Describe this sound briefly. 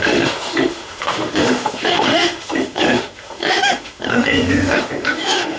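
A sow and her piglets grunting and squealing, many short calls overlapping busily.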